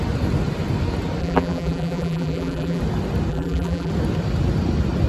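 Steady low rumble of airport ramp noise from aircraft and ground equipment, with a faint click about one and a half seconds in.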